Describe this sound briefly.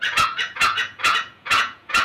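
Green junglefowl cackling.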